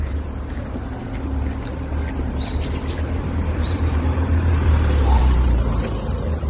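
Outdoor ambience: a steady low rumble, with a few short, high bird chirps about three and four seconds in.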